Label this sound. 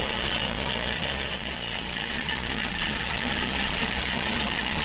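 tractor engine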